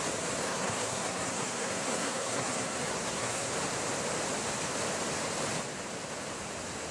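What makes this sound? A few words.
floodwater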